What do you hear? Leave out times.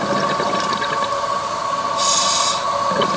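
Scuba diver breathing through a regulator underwater.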